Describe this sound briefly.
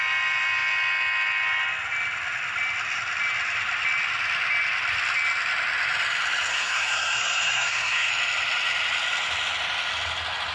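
HO-scale model diesel locomotive's SoundTraxx Tsunami2 sound decoder sounding its horn in the grade-crossing pattern: long, long, short, long. After the last blast comes a steady rushing, clattering noise as the model locomotive and cars pass close by.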